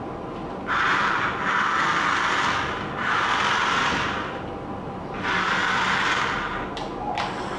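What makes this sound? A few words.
toy motor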